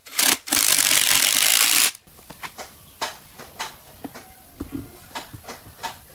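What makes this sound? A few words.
cordless drill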